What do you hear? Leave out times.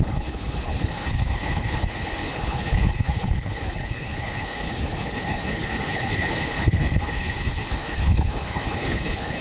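Jet aircraft engine noise on an airport apron: a steady high whine over an uneven, gusty low rumble.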